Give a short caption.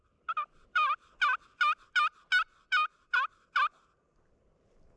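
Hen turkey calling on a hunter's turkey call, used to strike up a gobbler: a few single sharp clucks.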